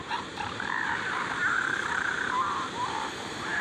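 Young northern elephant seal calling: a string of high, wavering bawls, with a short break about three seconds in before it calls again.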